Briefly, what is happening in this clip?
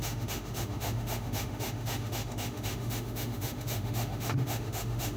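Metal spoon scraping and working through a potato, onion and egg mixture in a frying pan, with about half a dozen sharp clinks of the spoon against the pan, over a steady low hum.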